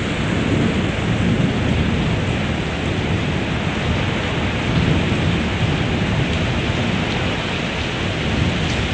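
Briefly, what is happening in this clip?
Steady rain with thunder.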